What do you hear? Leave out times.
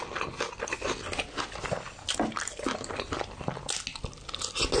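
Close-miked eating: a person biting into and chewing spicy marinated raw crab, a dense run of quick, irregular crunches and wet mouth sounds.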